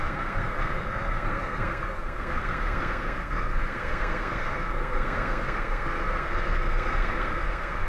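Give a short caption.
Steady wind rush buffeting the microphone of a camera riding on a moving bicycle, mixed with the hum of tyres rolling on a concrete road.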